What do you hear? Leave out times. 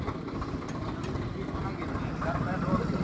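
Tractor diesel engine idling steadily, with voices in the background.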